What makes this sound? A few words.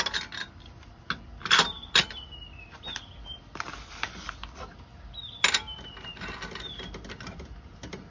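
espresso maker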